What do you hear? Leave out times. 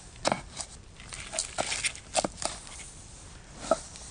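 A knife cutting through a crispy, cast-iron-baked pizza crust on a wooden board: faint, scattered crunches and small clicks.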